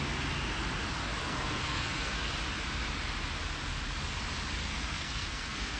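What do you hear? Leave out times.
Street traffic: cars passing, a continuous rush of tyres and engines.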